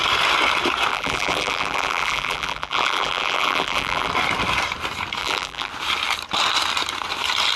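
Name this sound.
paper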